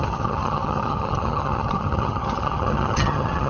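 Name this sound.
camp stove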